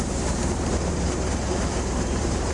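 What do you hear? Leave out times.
Engine of a river excursion motor ship running steadily as a constant low rumble, with water washing along the hull.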